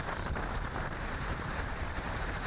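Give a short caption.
Car driving along a road: a steady, loud mix of engine, tyre and wind noise heavy in the low end, with a few brief knocks along the way.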